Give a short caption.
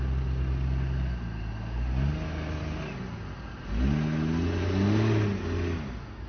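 Off-road 4x4 rock crawler engine running under load as it climbs a rock ledge.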